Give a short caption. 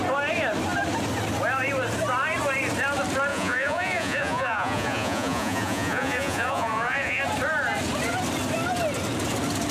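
Modified race cars' engines running steadily as the field laps the track.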